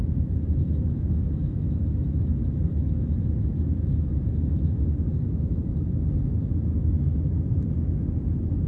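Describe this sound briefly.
Steady low rumble inside an airliner's cabin in flight: jet engine and airflow noise through the fuselage.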